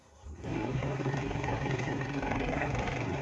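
A steady mechanical hum with a hiss, starting after a brief near-silent gap about half a second in.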